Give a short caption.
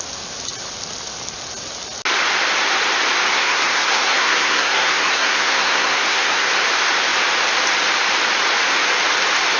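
Steady rainfall hissing, with a few sharp drop ticks.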